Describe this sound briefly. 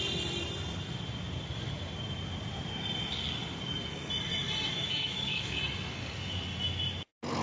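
Road traffic and a vehicle running along a city street, steady throughout.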